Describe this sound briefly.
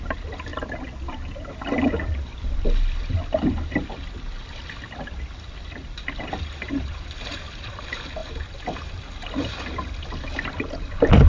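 Water lapping and splashing irregularly against a small boat.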